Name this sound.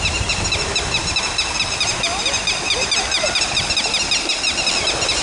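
chirping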